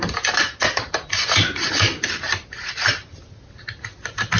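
Metal and polymer shotgun parts scraping, rubbing and clicking as they are worked into place while a Mossberg 590 pump shotgun is put back together. A dense run of scrapes and knocks fades after about three seconds, and a few sharp clicks follow near the end.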